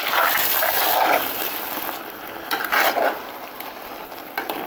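Spoon stirring wet tomato salsa into frying scrambled egg and suadero in a glazed clay pot, with irregular scraping strokes. A sizzle under the stirring stops about two seconds in.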